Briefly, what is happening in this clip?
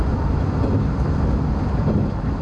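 NT100 diesel railcar running steadily along the line, heard from inside the driver's cab: continuous engine and wheel-on-rail noise.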